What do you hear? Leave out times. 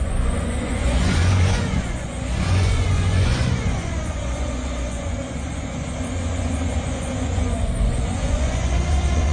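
Engine running steadily with a low rumble.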